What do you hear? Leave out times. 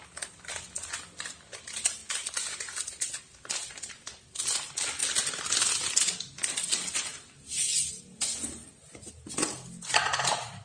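A metal spoon knocking and scraping against a stainless steel bowl and cooking pot as soft cooked rice is scooped into the bowl.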